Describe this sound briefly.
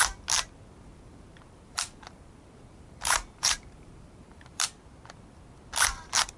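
Vintage mechanical film camera worked over and over.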